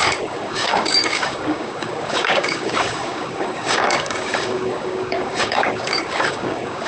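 Small hard-shelled candies dropping into a ceramic bowl from a cardboard dispenser chute, with a faint sharp click and clink each time the slider is worked, about once a second.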